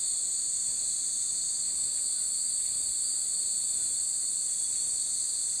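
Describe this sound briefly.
Loud, unbroken, high-pitched chorus of insects, steady with no pauses.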